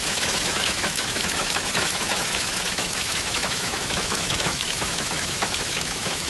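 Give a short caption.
Hailstorm: hail and heavy rain pelting down in a dense, steady patter with scattered sharp ticks.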